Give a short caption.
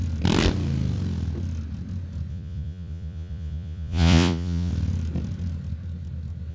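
Harley-Davidson V-twin motorcycle engine idling steadily, with five quick throttle blips that rise and drop back to idle.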